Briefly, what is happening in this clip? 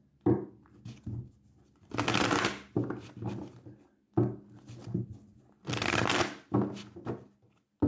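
A deck of tarot cards being shuffled by hand.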